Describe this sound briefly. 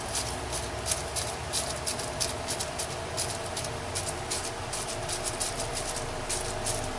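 Bubble wrap being pressed and smoothed with rubber-gloved fingertips onto soft soap in a silicone mold.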